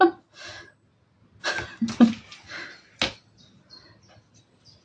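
Small hand noises from handling a white glue bottle with a needle-tip applicator: one sharp click a little after three seconds, followed by faint, tiny high ticks. A breath and a brief murmur from the crafter come before the click.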